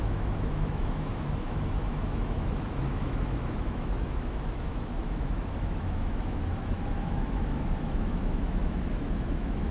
Kostel sv. Jana Nepomuckého Na Skalce byl kdysi založen jako kaplička na původní vinici Skalka. V roce 1691 ji založil na dolním konci Karlova náměstí mniši z nedalekého kláštera Na Slovanech. V roce 1706 bylo při kapli ustanoveno bratrstvo pod ochranou Panny Marie ke cti Jana Nepomuckého, svatořečeného v roce 1729.